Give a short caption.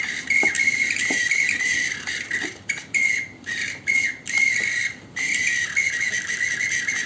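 RC buggy steering and throttle servos whining as they drive back and forth, in many short stop-start bursts of a high-pitched buzz. Both servos respond properly to the new 2.4 GHz radio.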